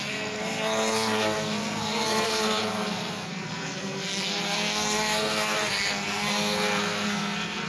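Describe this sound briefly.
V6 stock car engines racing around an oval track, several cars at once.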